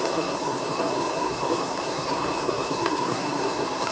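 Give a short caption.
Coleman camp stove and gas lantern burning with a steady hiss.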